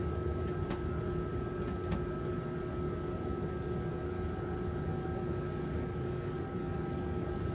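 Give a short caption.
Cab noise of an SNCF BB 27300 electric locomotive under way: a steady running rumble with constant whining tones and a few sharp clicks.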